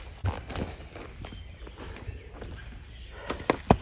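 Footsteps on leaf litter and twigs on the forest floor, a few faint crunches, with a sharp knock near the end.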